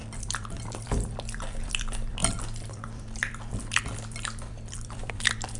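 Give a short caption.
Close-miked eating by hand: fingers squishing and mixing curd rice against a glass bowl, and chewing, with many soft clicks and wet smacks. A steady low hum runs underneath.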